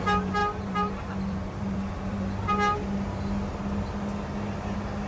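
Bus horn tooting: four quick toots, then one more about two seconds in. Under it, the bus's engine drones steadily, heard from inside the cab.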